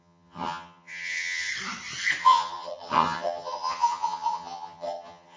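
A baby laughing hard, building into a fast run of short laughs around the middle.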